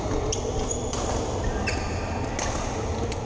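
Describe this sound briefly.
Badminton rackets hitting shuttlecocks in rallies, many sharp pops at irregular intervals, with sneakers squeaking on the court mat. A steady low hum runs underneath, and the hits echo in a large hall.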